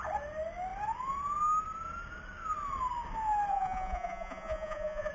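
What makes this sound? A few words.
siren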